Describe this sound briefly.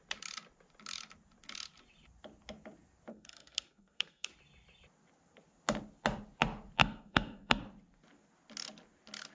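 Hand ratchet clicking in short runs while backing out screws on a Cummins VGT turbo actuator housing.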